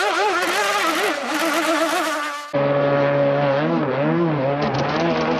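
RC hydroplane's motor running flat out across the water, a high buzz whose pitch rises and falls. A little under two and a half seconds in it cuts to another run with a lower-pitched motor.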